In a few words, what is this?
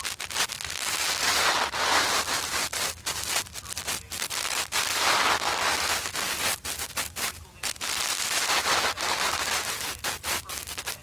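phone speaker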